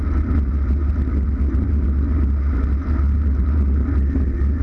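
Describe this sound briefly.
Wind buffeting the microphone of a bike-mounted camera during a fast road-bicycle descent: a loud, steady low rumble with road noise over it and no break.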